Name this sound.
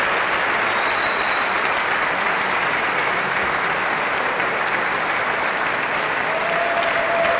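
applause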